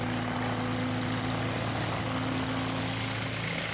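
Single-engine high-wing propeller plane's piston engine running at low taxi power, a steady low hum with propeller drone, its pitch lifting slightly about two seconds in.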